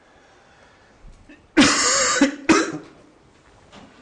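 A man coughing twice about halfway through: a longer cough followed by a short one, part of a persistent coughing fit.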